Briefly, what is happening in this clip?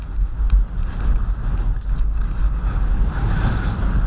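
Wind buffeting the microphone during a downhill ski run, a steady rumbling rush, with the skis hissing and scraping over packed snow.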